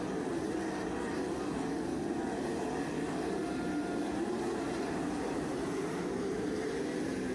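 A field of winged sprint cars racing on a dirt track, their 410 cubic-inch V8 engines running hard together in a loud, steady drone of several pitches that rise and fall against each other as the cars go round.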